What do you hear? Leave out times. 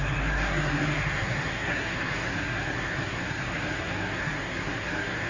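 Standby generator set's engine running loudly and steadily with no load: its built-in cool-down run, which keeps it going a few minutes after the load has gone back to the mains.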